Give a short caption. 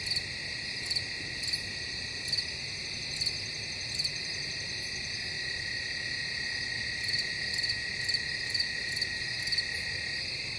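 Night-time insect chorus: crickets trilling steadily.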